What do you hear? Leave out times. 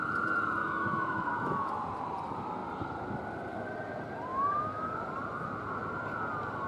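Wailing sirens of a fire engine and a rescue unit responding, two slow rising-and-falling sweeps overlapping out of step. They fade gradually as the vehicles pull away.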